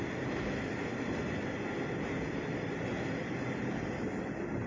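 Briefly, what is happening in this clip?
Tarumi Railway Hi-Mo 330 diesel railcar heard from inside the passenger cabin while under way: a steady drone of its diesel engine mixed with wheel-on-rail running noise.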